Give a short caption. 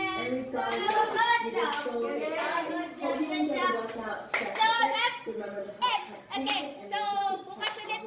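Women's voices shouting and singing excitedly.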